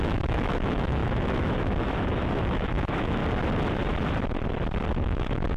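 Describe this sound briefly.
Yamaha XT660Z Ténéré's single-cylinder engine running at speed, mixed with heavy wind rush on the bike-mounted microphone. It is a loud, steady, unbroken noise.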